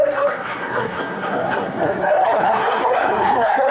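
Several people laughing and chuckling, with overlapping voices.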